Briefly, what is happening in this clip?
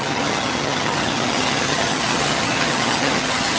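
Double-stack container train's cars rolling past: a steady rumble and clatter of wheels on rail.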